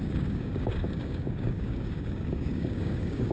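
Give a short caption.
Wind buffeting the microphone of a bike-mounted action camera, over a steady rumble of tyres rolling on a loose gravel and stone track. Sharp knocks and rattles come now and then as the bike hits stones.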